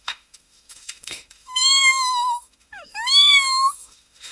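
A woman imitating a cat: two high, drawn-out meows, a little over a second apart.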